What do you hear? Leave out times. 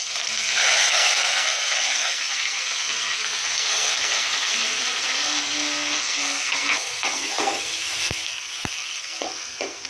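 Sliced onions and green pepper dropped into hot oil in an aluminium kadai, sizzling loudly at once and slowly easing off.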